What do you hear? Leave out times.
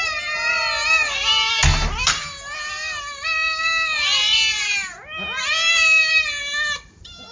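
A group of cats and kittens meowing at once, many overlapping high meows.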